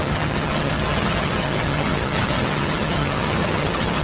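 Small waterfall rushing steadily, a constant roar of falling water.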